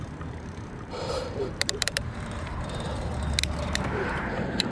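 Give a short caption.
Riding a bicycle: steady wind and road rumble on the handlebar camera.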